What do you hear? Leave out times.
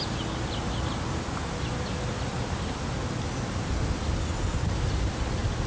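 Steady outdoor background noise, heaviest in the low end.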